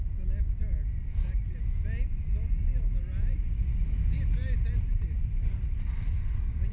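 Wind rushing over the camera microphone in flight under a tandem paraglider: a loud, steady low rumble of buffeting air. Muffled voices sound faintly under it.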